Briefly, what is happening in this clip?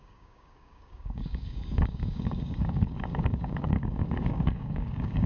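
Miniature railway train running along the track: a rolling rumble with frequent clicks and clatter from the wheels on the rails, with wind on the microphone.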